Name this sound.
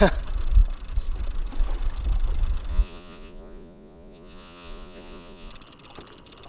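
wind and waves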